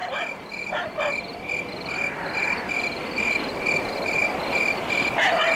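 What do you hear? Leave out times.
Night ambience fading in.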